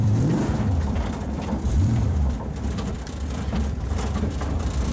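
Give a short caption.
Ford 351M V8 breathing through open dual 3-inch exhaust pipes, heard from inside the cab of a moving 1948 Ford F1 pickup.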